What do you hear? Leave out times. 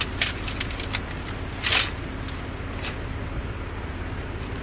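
A car on the move: a steady low engine and road rumble with a faint steady hum, and a few sharp clicks or knocks.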